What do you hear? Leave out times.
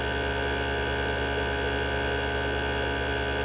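Mini benchtop centrifuge running at a constant speed: a steady motor whine over a low hum.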